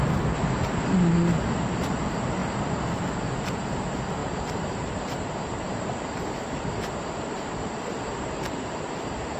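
Insect chorus, a steady high-pitched trill with faint ticks. A brief low hum comes about one and a half seconds in.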